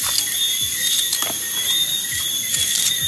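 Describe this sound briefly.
Night insects, crickets, chirring in steady high-pitched tones, with scattered small crackles and pops.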